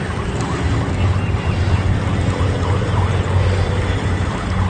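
Wind buffeting the microphone outdoors: a flickering low rumble with a faint hiss. Faint, repeated short chirps sit in the background.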